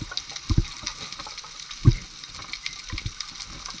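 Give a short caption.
Water sounds around the microphone.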